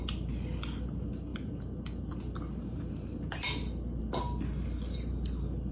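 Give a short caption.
Metal spoon clinking and scraping against a glass bowl: a handful of sharp clinks with a short ring.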